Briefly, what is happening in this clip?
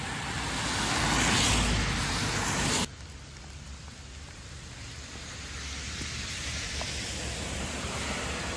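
Steady rain with cars driving on the wet road, tyres hissing through the water.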